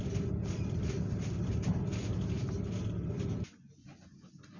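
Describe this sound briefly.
Interior noise of an ED9M electric multiple-unit car.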